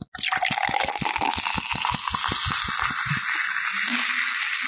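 Beer poured into a glass: a quick run of splashing gulps for about three seconds, then the foam fizzing steadily.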